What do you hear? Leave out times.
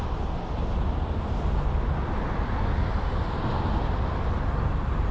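City street traffic at an intersection.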